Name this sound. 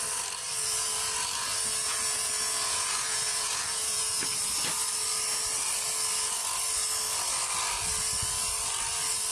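sheep clipper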